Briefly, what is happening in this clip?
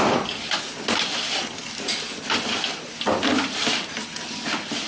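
Sewer inspection camera on its push cable being fed quickly down a drain pipe, giving a run of sharp knocks and clacks.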